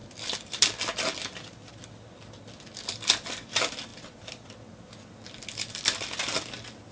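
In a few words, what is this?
foil wrapper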